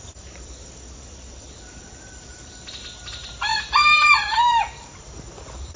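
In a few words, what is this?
rooster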